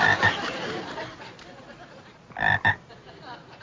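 Frog croaking: a short croak at the start, then a quick double croak about two and a half seconds in.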